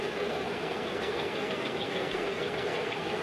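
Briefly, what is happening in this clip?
Steady rush of water flowing through a trout hatchery raceway.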